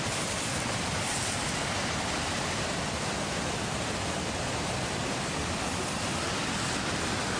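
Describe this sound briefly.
Steady, even rush of falling and tumbling water from a waterfall and its stream below.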